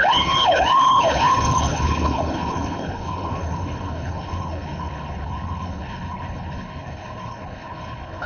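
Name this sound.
siren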